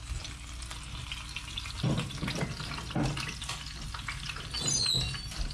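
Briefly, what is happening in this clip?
Rib roast sizzling in a very hot cast-iron skillet. Over the sizzle come a few clunks of cookware being handled.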